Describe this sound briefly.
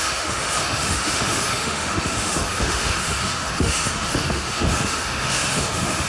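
Airbus A380's four Rolls-Royce Trent 900 turbofans at takeoff power: a loud, crackling jet rumble through the takeoff roll and liftoff.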